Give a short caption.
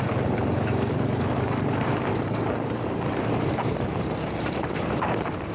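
Motorcycle engine running steadily while riding, with wind rushing over the microphone.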